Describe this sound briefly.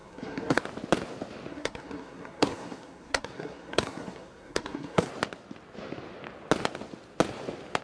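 A Вогнеграй SU 07-50 50-shot fireworks cake firing 20–40 mm calibre shots in quick succession.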